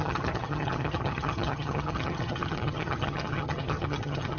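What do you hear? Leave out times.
Kitchen tap running into a stainless steel sink.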